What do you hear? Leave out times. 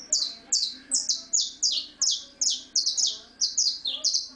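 Saffron finch (canário-da-terra) calling.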